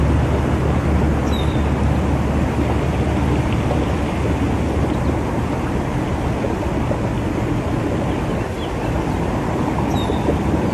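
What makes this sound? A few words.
ambient noise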